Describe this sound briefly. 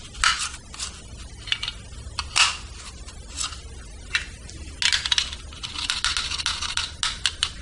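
Handling noise of a Springfield Armory 1911 Lightweight Operator pistol and two spare stainless magazines loaded with snap caps, during tactical reloads.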